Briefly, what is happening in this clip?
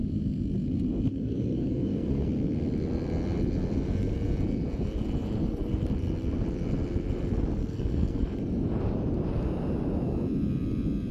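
Small 70cc racing scooter engine revving hard through a lap. Its pitch climbs and drops again and again with throttle and gear changes, over a constant rush of wind on the microphone.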